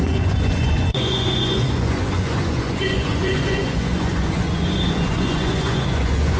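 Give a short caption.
Street traffic noise.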